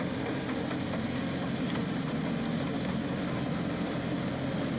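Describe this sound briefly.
Engine of a Mobitrac amphibious weed harvester running steadily as the machine drives on its tracks onto a tilt-deck trailer.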